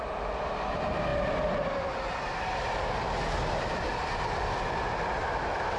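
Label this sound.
train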